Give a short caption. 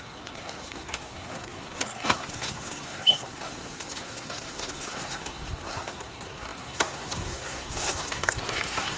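Pedal go-kart and bicycle rolling on pavement: irregular rattling, clicks and knocks, with a couple of brief high squeaks.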